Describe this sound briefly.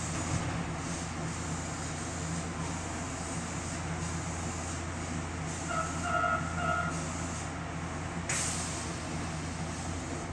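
Running noise heard inside a Nagoya subway 3000-series train car in motion.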